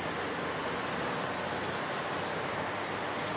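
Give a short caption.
Light rail vehicles running on street track, a steady noise of wheels and motors with no clear events.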